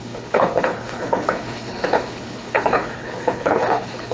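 Wooden spatula stirring cheese sauce and chopped bacon in a stainless steel stock pot: irregular knocks and scrapes against the pot.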